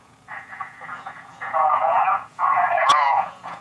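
Muffled, hard-to-make-out voices coming through a telephone line, in three short stretches, over a noisy, loud background on the caller's end. There is a sharp click about three seconds in and a faint steady hum underneath.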